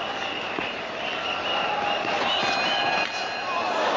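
Stadium crowd noise with wavering whistles, growing louder, broken by a few sharp knocks. The loudest is a single crack about three seconds in, a cricket ball from a fast bouncer striking the batsman's helmet.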